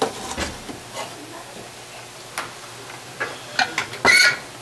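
Steel blacksmith tongs clicking and clinking against a blade and the metal door of an electric heat-treat oven, with a louder metallic clatter about four seconds in. A low steady hum runs underneath.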